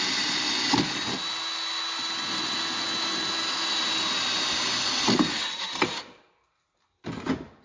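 Cordless drill running as it bores a screw hole through a metal outdoor electrical wall box: one steady whine of about six seconds with a few knocks of the bit in the metal. The whine stops about five and a half seconds in, followed by a couple of short handling knocks.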